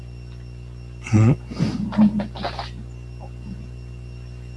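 Steady low electrical hum. About one and a half seconds in, a short loud vocal sound falling in pitch, followed by a few brief quieter voice sounds.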